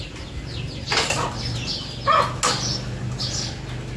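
Knife chopping boiled chicken, bones and all, on a wooden chopping block: three sharp chops, the last two close together, with birds chirping in the background.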